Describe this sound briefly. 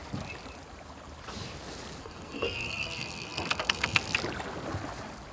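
Fly reel's drag buzzing in short spells as a hooked trout pulls line.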